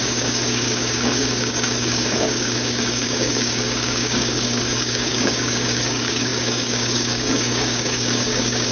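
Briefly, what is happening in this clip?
Top-loading washing machine filling its empty tub: a steady stream of water pouring from the fill spout into the tub, with a steady low hum underneath.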